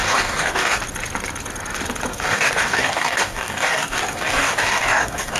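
Blind-bag packaging rustling and crinkling as it is handled and opened, with one sharp click about three seconds in.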